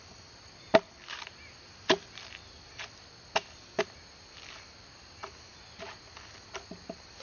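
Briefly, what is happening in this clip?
Hatchet striking the bark of a fallen log in sharp, irregular knocks: a few early on.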